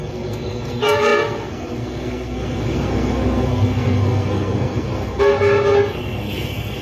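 A vehicle horn honking briefly twice, about four seconds apart, over a steady low rumble.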